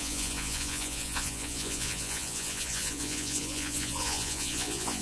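Steady rush of splashing, gushing water.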